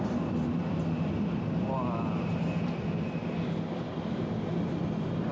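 Interior running noise of a Tokaido Shinkansen at speed, heard from beside the carriage window: a loud, steady rumble with a low hum and a faint high whine. A short voiced exclamation comes about two seconds in.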